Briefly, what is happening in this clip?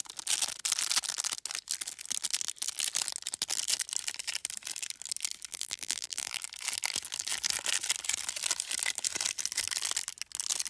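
Clear plastic wrapper on a stack of basketball trading cards crinkling and tearing as it is pulled open by hand.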